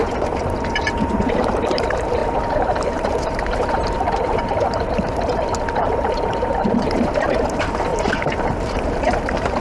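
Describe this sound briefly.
Restaurant room tone with a steady tone near 1 kHz running throughout, and scattered light clicks of chopsticks against china plates while eating.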